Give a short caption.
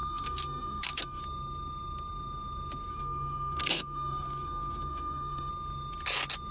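Continuous high-pitched warning beep from the cab speaker of a Mitsubishi Fuso Super Great truck: the BlueTEC (AdBlue exhaust-cleaning) system fault alarm, which will not stop until the fault is repaired. The driver suspects a faulty BlueTEC sensor. Short crackles and taps sound as tape is pressed over the speaker, and a low steady hum runs underneath.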